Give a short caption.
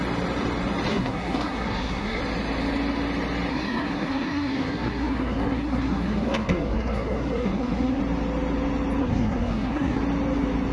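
Caterpillar E120B hydraulic excavator's diesel engine running steadily as it digs rock and loads a dump truck, a constant drone that wavers a few times, with a few short knocks of rock and dirt.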